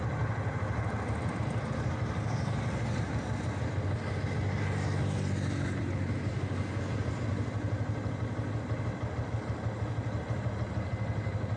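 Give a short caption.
Motorcycle engine running steadily while riding on a highway, with road and wind noise around it.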